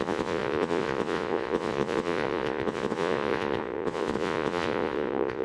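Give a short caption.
Professional aerial fireworks display: shells bursting in quick, continuous succession, with no break.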